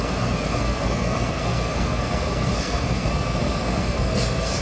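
Steady mechanical drone while a gravity-feed steam iron presses wool suit trousers, with a few short hisses of steam, two of them near the end.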